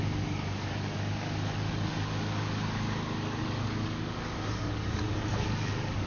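Steady low hum of an idling vehicle engine, with outdoor street noise.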